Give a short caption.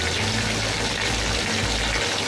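Tuna steaks frying in hot oil in a pan, a steady sizzle.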